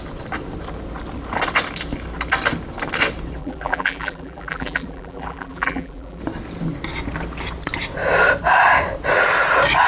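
Close-miked mouth sounds of a person eating spicy instant ramen noodles: slurping and wet chewing with many soft clicks. From about seven and a half seconds in, louder breathy gasps and exhales as the spicy noodles burn.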